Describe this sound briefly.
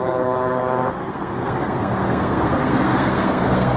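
Ship's horn from a large passenger vessel.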